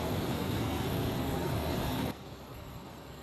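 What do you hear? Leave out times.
Steady jet turbine noise from a C-17 Globemaster III on the ramp.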